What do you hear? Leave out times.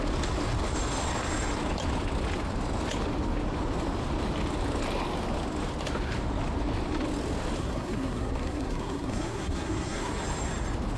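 Mountain bike ridden along a dirt singletrack: a steady rolling rumble from the tyres, broken by frequent sharp rattles and clicks as the bike goes over bumps.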